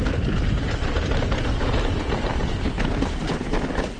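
Mountain bike descending a rough dirt trail: a steady rush of wind on the camera microphone and the rumble of tyres on the ground, with frequent clattering knocks as the bike is jarred over bumps.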